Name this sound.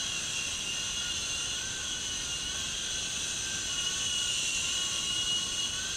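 RC helicopter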